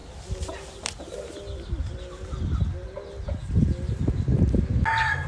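Low, wavering bird cooing that comes in short stepped phrases, with low thumping rumbles through the middle. Near the end a louder sound starts, with a steady low hum and higher tones.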